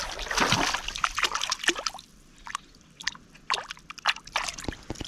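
Hand swishing an arrowhead back and forth in shallow muddy river water to wash it: sloshing and small splashes, busiest for the first couple of seconds, then scattered drips and little splashes.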